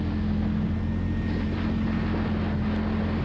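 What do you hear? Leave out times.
Polaris ATV engine running steadily under way.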